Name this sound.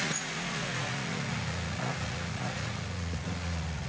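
car engine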